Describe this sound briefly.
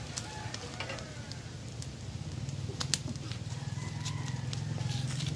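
Meat grilling on a metal grate over a charcoal fire: scattered sharp crackles and pops.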